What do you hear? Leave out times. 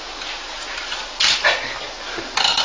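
Scattered metallic clicks and short bursts of clattering as the magnet motor is worked by hand to start it.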